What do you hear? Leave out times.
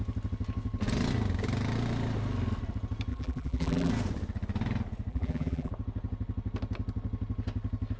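Honda 420 ATV's single-cylinder four-stroke engine running steadily under way, with several stretches of crunching and scraping from dry leaves and brush under the tyres and against the machine.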